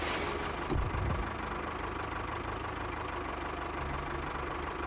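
A small engine running steadily at idle, with a fast, even pulse and one sharp click about a second in.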